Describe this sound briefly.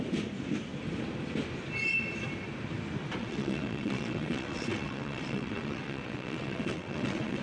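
CSX freight train's hopper cars rolling past at trackside, with a steady rumble and the clickety-clack of wheels over rail joints.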